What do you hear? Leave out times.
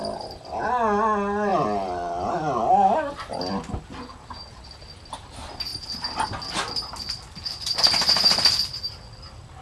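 Two dogs, a Rhodesian Ridgeback and a smaller white dog, play-fighting on a sofa.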